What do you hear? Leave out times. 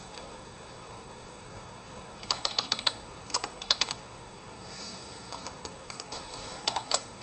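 Computer keyboard typing in short bursts of keystrokes.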